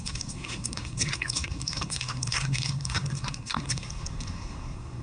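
Kitchen tongs tossing raw chicken pieces in beaten egg in a ceramic bowl: wet squelching with quick clicks. It is busiest for the first four seconds, then thins out.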